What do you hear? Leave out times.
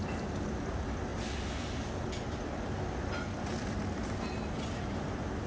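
Hot steel rolling mill running: the roll stands and their drives give a steady, loud rumble and clatter, with sharp clanks now and then as red-hot bars pass through the rolls.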